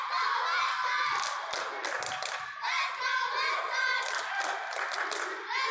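A group of young cheerleaders chanting a cheer together, with sharp hand claps cutting in between the lines.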